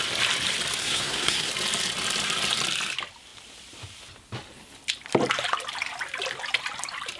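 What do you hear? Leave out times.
Hot milk poured from a stainless steel stockpot into a barrel of milk.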